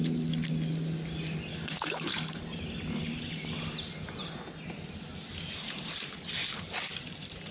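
A small bluegill splashes into the water when it is released over the side of a kayak about one and a half seconds in, with quieter sharp swishes of fly line being worked for a cast later on. A steady high insect drone and a low hum, which fades about three seconds in, run underneath.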